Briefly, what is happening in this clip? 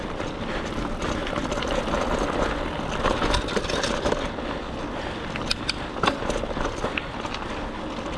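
Mountain bike riding over a dirt trail: steady tyre and rolling noise with frequent sharp knocks and rattles as it hits bumps.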